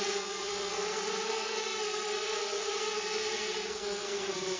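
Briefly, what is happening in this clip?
Brushless motors and propellers of a Kvimo Spider hexacopter whining steadily in flight, heard close up from a camera on its frame.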